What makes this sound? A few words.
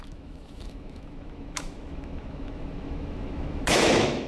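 suppressed rifle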